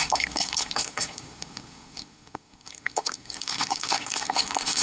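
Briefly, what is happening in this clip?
Small soy-sauce spray bottle filled with water being shaken.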